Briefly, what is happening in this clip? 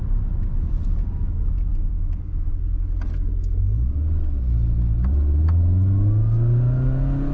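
Nissan 240SX's engine through an aftermarket exhaust, heard from inside the cabin while driving.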